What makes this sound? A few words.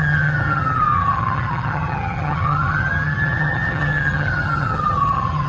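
siren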